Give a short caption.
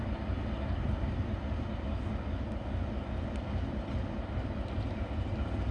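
Diesel engine of a ČSD T478 'Cecaňa' locomotive running steadily at low revs, a continuous low rumble.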